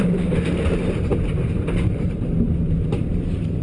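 Vehicle engine drone and ride rumble heard from inside a bare-walled van's passenger compartment while it drives, with a few knocks and rattles as the body jolts.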